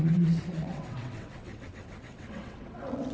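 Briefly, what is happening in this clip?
Pencil shading on paper: the lead rubbing back and forth in short strokes across the sheet.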